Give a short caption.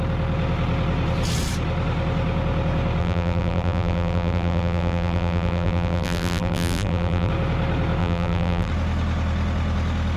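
Caterpillar 3304 four-cylinder diesel of a D3C bulldozer idling steadily, running on a freshly replaced water pump.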